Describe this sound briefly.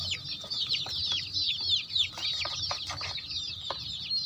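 A flock of young country (desi) chicks peeping continuously, many short, high cheeps overlapping.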